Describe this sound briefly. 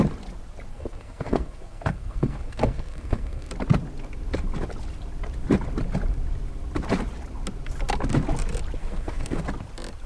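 Small waves slapping irregularly against the hull of a boat, with a steady low wind rumble on the microphone.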